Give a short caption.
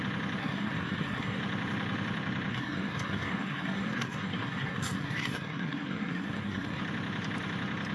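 Kioti 4010H compact tractor's diesel engine idling steadily.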